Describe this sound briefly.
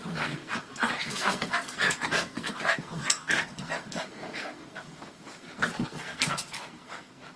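Two small dogs play-wrestling.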